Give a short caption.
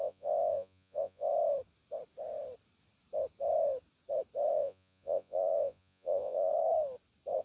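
Spotted dove cooing in short, rapid repeated coos.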